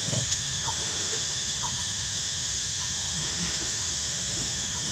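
Steady outdoor insect buzz over a low rumble, with two faint short squeaks about one and two seconds in.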